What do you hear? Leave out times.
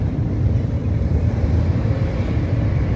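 Steady low rumble of city traffic heard from above.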